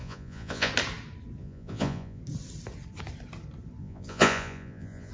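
Tarot cards being gathered up and handled on a tabletop: a scatter of light clicks and taps, with a louder one about four and a half seconds in.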